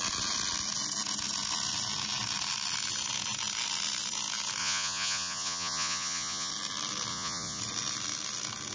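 MIG welder arc crackling and hissing steadily as a steel plate is welded out on a truck's front frame, one unbroken run of welding.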